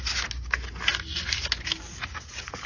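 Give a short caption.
Paper pages of a comic digest being leafed through: faint rustling and crinkling.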